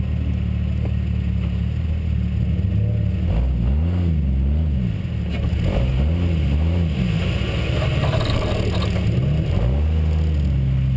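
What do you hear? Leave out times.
Off-road 4x4 truck engine revving up and down while crawling along a muddy, rutted trail.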